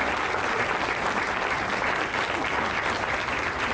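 Audience applauding steadily, a dense patter of many hands clapping at the close of a talk.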